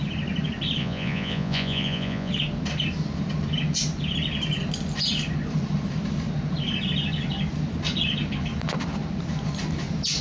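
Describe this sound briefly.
Black Labrador and Cavalier King Charles spaniel play-fighting, with frequent short, high-pitched squeaky whines and a few sharp clicks, over a steady low hum.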